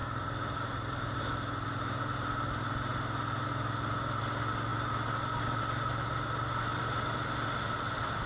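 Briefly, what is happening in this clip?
Motorcycle engine running steadily while riding, a low hum with a thin constant high whine over it.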